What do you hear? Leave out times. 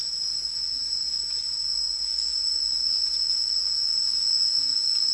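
A steady, high-pitched insect chorus drones without pause.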